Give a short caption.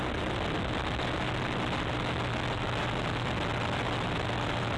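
A 3W two-stroke gasoline engine runs in flight on a large-scale RC aerobatic plane, heard through heavy wind rush on the onboard microphone. Its pitch steps up and down a few times with the throttle.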